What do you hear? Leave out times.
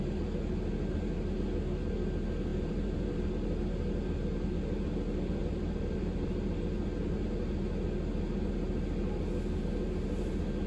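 Pace 2022 Eldorado National Axess bus heard from inside the cabin while under way: a steady engine and road rumble with a constant hum.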